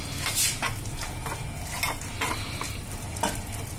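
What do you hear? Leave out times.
A fork stirring and scraping gram-flour batter in a glass bowl, with irregular clinks of the metal against the glass.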